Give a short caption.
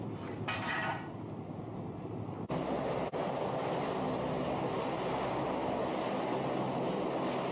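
Turbine helicopter engine and rotor running steadily, with a high whine over a dense, even drone.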